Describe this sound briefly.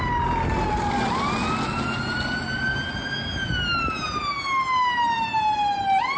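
Emergency vehicle siren on a slow wail.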